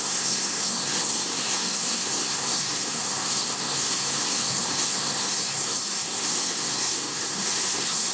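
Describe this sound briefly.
Gas brazing torch flame hissing steadily while it heats the edge of a steel sugar-cane hammer for brazing on TufCote hardfacing.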